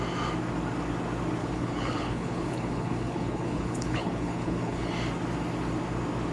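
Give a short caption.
Steady machinery hum in a boat's engine room.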